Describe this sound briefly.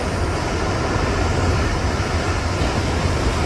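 Sea surf washing over and breaking against coastal rocks.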